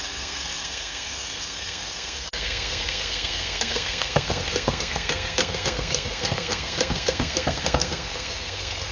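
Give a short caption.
Pork belly cubes in a nonstick pan being stirred with a wooden spatula.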